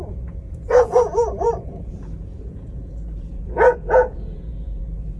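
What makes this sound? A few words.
dog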